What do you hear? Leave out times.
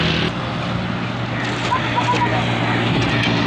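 Diesel engine of a Volvo EW130 wheeled excavator running steadily as it works.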